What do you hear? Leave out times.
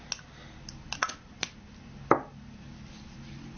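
A few sharp clicks and taps from a small cosmetic bottle with a pump dispenser being pressed and handled.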